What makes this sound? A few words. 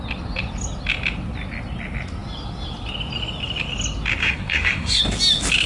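bird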